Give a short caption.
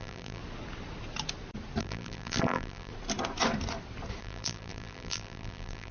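Small rusty metal plates and gears of a toy boat's motor clicking and clinking as they are worked apart with pliers.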